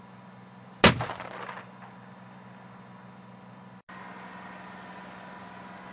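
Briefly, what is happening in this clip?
LAV-25 light armored vehicle's 25 mm turret chain gun firing.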